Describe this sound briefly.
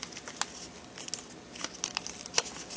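Origami paper being folded and creased by hand: irregular crackling and rustling of stiff paper, with many short, sharp crinkles.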